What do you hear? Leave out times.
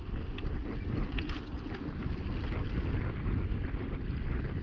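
Wind buffeting the action camera's microphone during a fast mountain-bike descent on a paved road, mixed with tyre rumble and a few brief clicks and rattles from the bike.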